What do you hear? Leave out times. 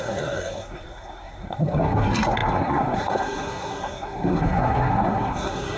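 A diver breathing underwater, heard muffled from inside a waterproof camera housing.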